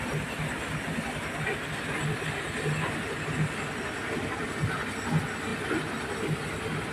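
Diesel-driven corn sheller running steadily while threshing corn cobs, a continuous mechanical clatter of engine and shelling drum.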